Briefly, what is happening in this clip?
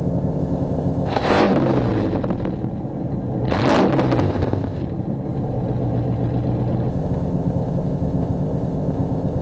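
1988 Chevrolet Camaro IROC-Z V8 idling through a GMMG cat-back exhaust with Edelbrock TES tubular headers and no catalytic converter.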